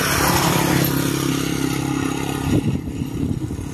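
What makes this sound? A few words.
motorcycle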